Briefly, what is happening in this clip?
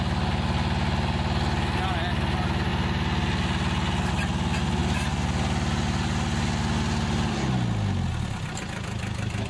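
1979 Kubota L285 tractor's small diesel engine starting on the glow plugs.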